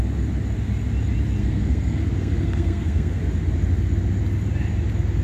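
Steady low outdoor rumble with a faint click partway through, the putter striking the golf ball.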